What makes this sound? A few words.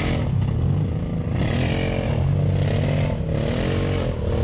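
vehicle engine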